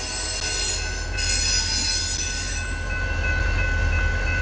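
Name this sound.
locomotive horn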